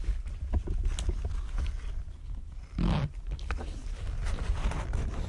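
Wind rumbling on the microphone while the fabric window of a pop-up hunting ground blind is handled and unzipped: rustling, scraping and small clicks, with one louder rasp about halfway through.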